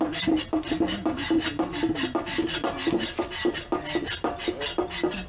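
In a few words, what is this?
hand pump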